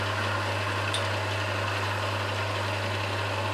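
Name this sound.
metal lathe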